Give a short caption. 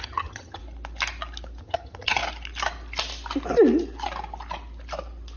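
Siberian husky moving about on a hardwood floor and going to an ice-water bowl: scattered light clicks and clinks of claws and ice cubes.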